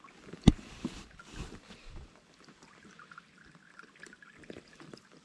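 Crayfish trap being hauled out of the water: one sharp knock about half a second in, a few lighter knocks over the next second and a half, then water dripping and trickling.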